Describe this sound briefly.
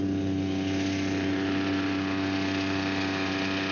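Diesel engine of a Softrak tracked harvester running steadily at working speed while the machine cuts reed canary grass and blows it into its bin.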